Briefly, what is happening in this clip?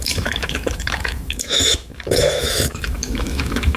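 Close-miked eating sounds: wide, chewy Chinese glass noodles in rosé tteokbokki sauce are slurped up and chewed, with wet mouth clicks throughout.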